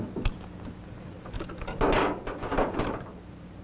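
A few thuds and scuffs of equipment being handled and shifted, the loudest cluster from about two to three seconds in.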